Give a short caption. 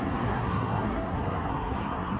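Heavy, continuous traffic on the eleven-lane M30 motorway: a steady stream of vehicles passing, loud enough to read about 80 to 83 dB on a sound level meter beside the road.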